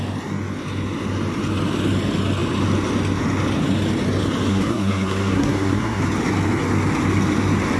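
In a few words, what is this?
combine harvester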